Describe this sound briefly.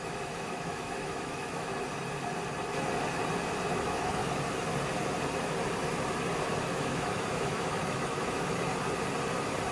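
Defort DEK-317-F glass electric kettle heating a full load of water.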